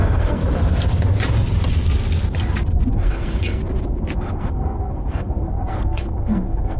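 Scissors snipping bitter gourd stems: a few sharp clicks, the loudest about two-thirds of the way in, amid rustling of leaves and vines and handling noise over a low rumble.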